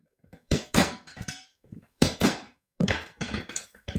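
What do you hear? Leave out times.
Metal snowblower shaft assembly being handled and worked with a hand tool on a wooden block.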